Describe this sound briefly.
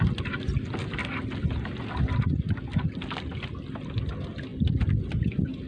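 Wet three-ply trammel net being hauled by hand over a wooden boat's gunwale: irregular knocks, scrapes and rustles of the net on the wood, with wind buffeting the microphone in uneven gusts.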